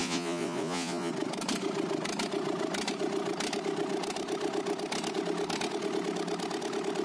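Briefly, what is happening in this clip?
Freshly rebuilt JCB Kirloskar 4R1040 four-cylinder diesel engine running steadily on its first run after the rebuild, with its rocker cover off.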